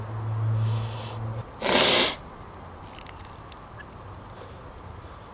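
A man's low, steady moan of pain lasts until nearly one and a half seconds in, with his mouth burning from a Carolina Reaper chilli. It is followed by one short, loud hissing spit as he drools over the grass.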